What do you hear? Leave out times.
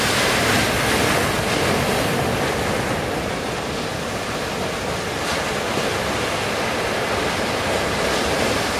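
Heavy ocean surf breaking and rushing ashore, with wind buffeting the microphone.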